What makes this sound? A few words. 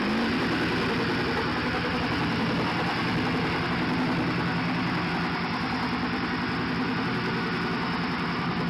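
truck engine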